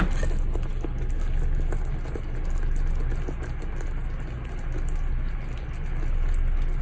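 Butter, brown sugar and rum sauce with sliced bananas bubbling and sizzling in a pan on the burner, a steady fine crackle of small pops, with a single sharper click just after the start.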